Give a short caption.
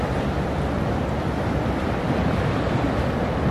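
Surf breaking and washing up the beach, a steady rushing noise.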